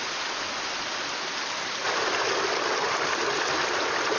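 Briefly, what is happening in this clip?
Small forest stream splashing down over rocks in little cascades, a steady rush of water.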